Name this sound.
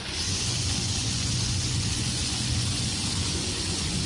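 frying food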